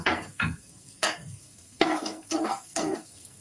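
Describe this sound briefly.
Finely chopped onions frying in hot oil in a frying pan, with a steady sizzle.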